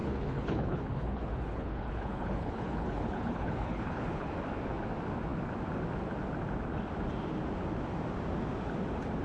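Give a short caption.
Steady traffic and road noise while riding an electric scooter along a busy city road.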